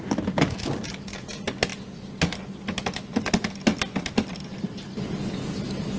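Plastic clicks of a white corded push-button landline telephone: a louder click as the handset is taken up, then a quick, uneven run of small clicks as the number keys are pressed, ending about four and a half seconds in.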